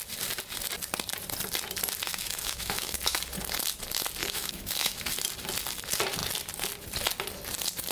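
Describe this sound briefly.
Dyed gym chalk blocks snapped and crushed by hand, a dense continuous crunching and crumbling with sharp crackles throughout.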